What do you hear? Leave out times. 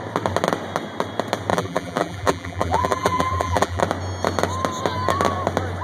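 Fireworks finale.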